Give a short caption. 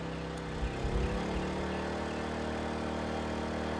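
Predator 2000 inverter generator's engine speeding up as a 1500-watt heater load comes on. After a short beep.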